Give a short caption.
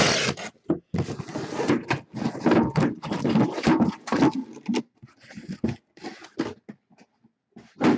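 Cardboard shipping case being opened by hand and the shrink-wrapped card boxes inside slid out and stacked.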